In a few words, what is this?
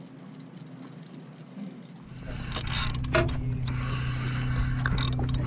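boat engine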